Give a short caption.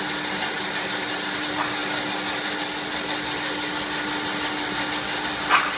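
Cosen CNC1212 curve band saw running, its blade cutting through a stack of wooden boards along a curve: a steady machine noise with sawing hiss.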